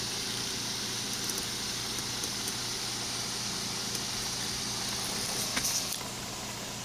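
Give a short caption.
Steady hum and hiss of a vehicle idling, heard inside the cabin.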